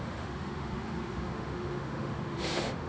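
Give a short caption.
Steady low vehicle rumble.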